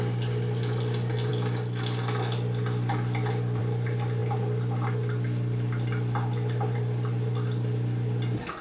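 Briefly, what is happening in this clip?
Compact countertop dishwasher draining.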